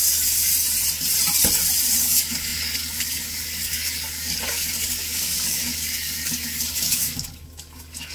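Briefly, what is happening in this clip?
Kitchen mixer tap running into a stainless steel sink while a cloth is rinsed under the stream.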